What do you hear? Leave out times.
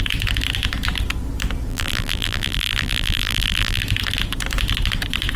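Mechanical keyboard sound test on a Wind Studios Wind X 65 with a POM plate, lubed 63.5g Durock POM linear switches and GMK Kaiju keycaps, with a clacky, poppy sound.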